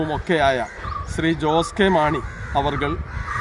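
A man speaking Malayalam in continuous, steady talk.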